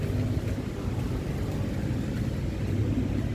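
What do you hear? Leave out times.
Steady low engine rumble with a held hum.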